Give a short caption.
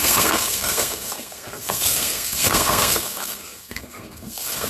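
Rustling and handling noises from hands moving things about on a tabletop, in uneven swells of hissy noise with a few light clicks.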